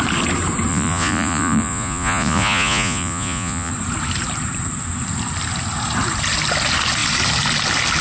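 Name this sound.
draining water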